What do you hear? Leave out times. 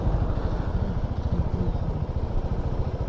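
Motorcycle engine running steadily as the bike is ridden along a road, with road and wind noise.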